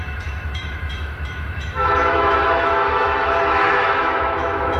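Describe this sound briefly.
A diesel locomotive approaching in the distance sounds its air horn in two long blasts.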